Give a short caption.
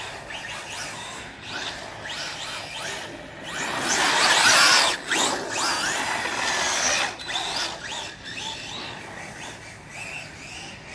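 Brushless electric motor of an RC rally car on a 3S battery whining as it accelerates and drifts, its pitch rising and falling with the throttle.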